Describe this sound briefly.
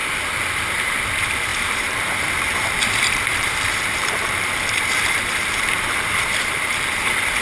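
Rushing whitewater of a river rapid.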